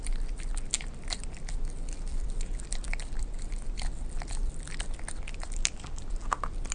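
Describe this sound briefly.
A white Pomeranian biting and chewing a piece of beef rib meat held to its mouth, picked up close: a dense, steady run of small chewing and biting clicks.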